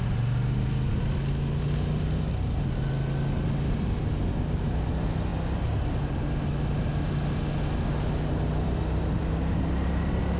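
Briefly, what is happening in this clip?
1985 Honda VT250F Integra's V-twin engine running on the road, with wind and road noise. The engine note holds steady.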